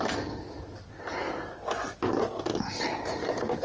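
A sharp click as a plastic wiring connector is pulled from the TV's circuit board. Then quiet scattered taps, clicks and rustles as the TV's plastic back cover is shifted by hand.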